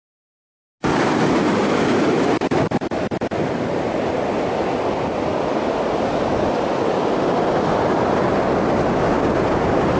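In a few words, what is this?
ocean surf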